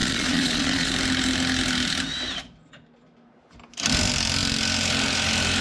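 Cordless impact wrench hammering as it loosens the bottom bolts of a truck's idler and pitman arms, in two runs of a few seconds each with a short pause about two seconds in.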